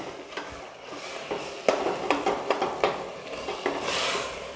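Wooden spatula stirring and scraping a thick mutton masala in a pressure cooker, with frying sizzle and scattered knocks of the spatula against the pot. A louder swell of sizzling comes about four seconds in.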